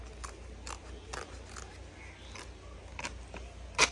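Thin paper of a Google AdSense PIN mailer being torn open along its edges and unfolded by hand: a run of short crinkles and tearing ticks, with one louder snap of paper about four seconds in.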